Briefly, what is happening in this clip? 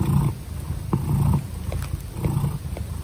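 A mother cat purring quietly while nursing her newborn kittens.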